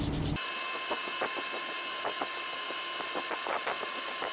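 Toothbrush scrubbing a plastic crankbait in isopropyl alcohol: a few short, scratchy brush strokes at irregular intervals over a steady hum with a high whine, which cuts off abruptly near the end.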